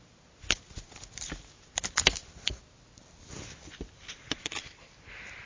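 Stiff plastic shirt-collar packaging being batted and bitten by a kitten: scattered sharp clicks and crinkles, with a quick cluster of them about two seconds in.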